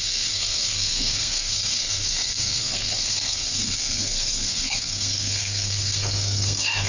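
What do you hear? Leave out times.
Soaked dried shrimp sizzling in hot oil in a wok.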